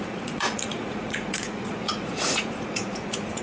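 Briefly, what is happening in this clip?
Metal cutlery clinking and tapping against a plate and pot while eating, in many short, irregular clicks.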